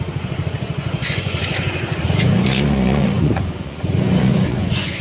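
Motorcycle engine running at low speed as the bike is ridden, its pulse swelling louder twice with the throttle.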